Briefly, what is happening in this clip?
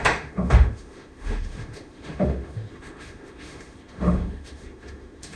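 A utensil knocking and scraping against a skillet while pasta is stirred and tossed in sauce: a handful of scattered knocks and scrapes.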